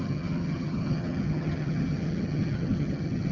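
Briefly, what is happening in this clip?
Gusty wind blowing across the microphone.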